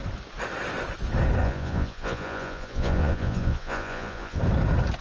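Rain and wind noise on a motorcycle camera's microphone during a ride in heavy rain, with a low rumble that swells and fades three times.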